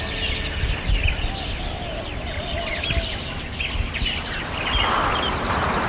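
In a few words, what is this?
birds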